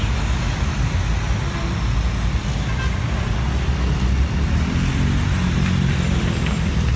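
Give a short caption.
Volvo B450R double-decker coach's diesel engine pulling away, with a steady low rumble over street traffic.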